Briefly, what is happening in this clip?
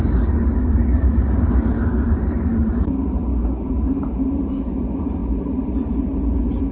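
Gas torch flame running with a steady, deep rumble.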